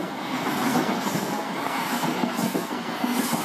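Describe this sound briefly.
First Great Western HST (InterCity 125) passing at close range.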